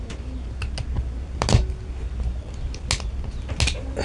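Small sharp clicks and taps of a screwdriver working the terminal screws of a plastic double-pole circuit breaker: three louder clicks in the second half, spaced about a second apart, then a short scrape near the end.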